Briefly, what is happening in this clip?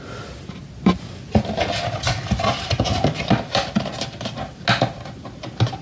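Thin cardboard model-kit box being handled: cardboard flaps and lid rubbing and scraping.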